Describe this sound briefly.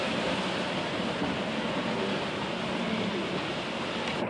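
Many motorboat engines running at speed together, blending into a steady drone with the rush of water and spray from their wakes.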